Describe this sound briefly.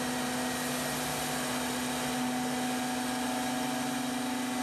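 Router spindles of a multi-head CNC mortising machine running steadily while their bits cut curved slots into wooden rails, a loud constant whine and hum.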